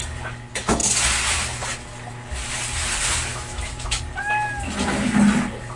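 A domestic cat gives one short meow about two-thirds of the way in, over rustling and shuffling as a plastic bag is handled. A soft low thump comes near the end.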